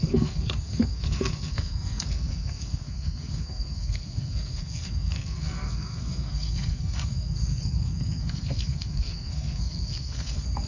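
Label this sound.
leaf rustling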